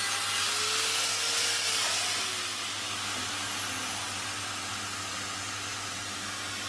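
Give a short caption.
Die grinder with a ball-shaped mounted grinding stone running at high speed, grinding out the cast-iron inlet port of a classic Mini A-series cylinder head: a steady high whine with the stone rasping on the metal.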